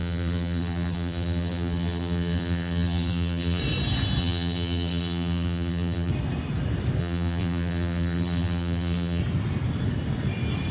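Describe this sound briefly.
Busy city road traffic: a steady rumble of passing vehicle engines and tyres, with horns honking.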